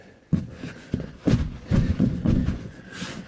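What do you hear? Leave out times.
HABUTWAY folding camping cot being set up: irregular clacks and knocks of its metal frame and legs being unfolded and pushed into place.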